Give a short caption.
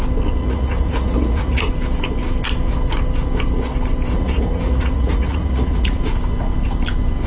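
Close-miked biting and chewing of a raw celery stick: scattered crisp crunches and mouth clicks over a steady electrical hum.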